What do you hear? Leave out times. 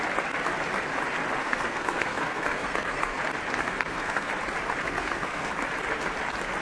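Audience applause.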